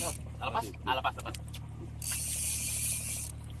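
Fishing reels under load in a fight with a hooked fish: ratcheting as the handles are cranked, with spells of hissing drag as line is pulled out, over the steady low hum of the boat's engine. Faint voices in the first second or so.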